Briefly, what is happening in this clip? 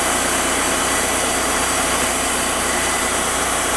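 TimberKing 2000 portable band sawmill running steadily, its blade sawing through a white willow log; the engine and cutting blade keep an even, unbroken sound.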